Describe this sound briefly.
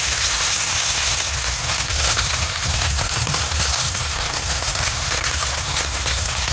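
Food sizzling and frying in a hot pan, a steady hiss with fine crackling pops.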